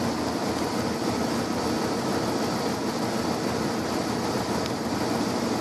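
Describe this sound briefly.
1996 Dodge Ram 2500 engine idling steadily, with an even, unchanging running note.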